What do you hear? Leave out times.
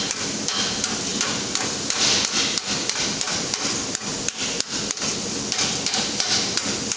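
Hand hammer beating a steel gauntlet plate over the horn of an anvil: a fast, steady run of metal-on-metal strikes.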